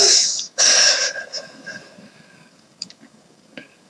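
A person's noisy breaths close to the microphone: two loud, hissy breaths in the first second and a half. A couple of faint clicks follow near the end.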